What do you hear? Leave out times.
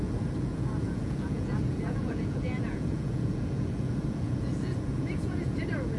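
Boeing 757-200 airliner cabin noise on descent.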